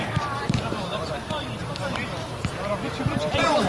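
A football on artificial turf thudding as it is kicked, four separate thuds spread unevenly over a few seconds. Players shout briefly, at the start and again near the end.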